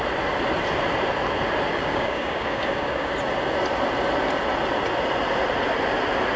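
Airbus A380-861's four Engine Alliance GP7200 turbofans running steadily as the jet taxis and turns.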